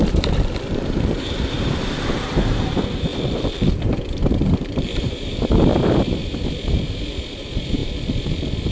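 Wind buffeting the microphone of a bicycle-mounted action camera while riding, heavy and gusty, with tyre and road rumble beneath it and a faint steady high tone.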